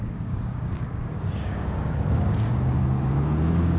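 A motor vehicle's engine running, its pitch climbing slowly through the second half.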